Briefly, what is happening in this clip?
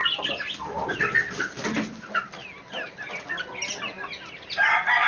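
A flock of chickens clucking and chattering continuously in a coop.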